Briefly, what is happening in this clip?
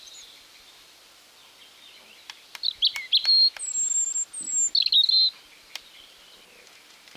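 European robin singing.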